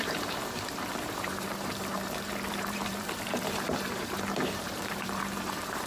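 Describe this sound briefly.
Chicken feet adobo simmering and bubbling in a pot while a wooden spoon stirs it, with occasional light knocks of the spoon against the feet and pot.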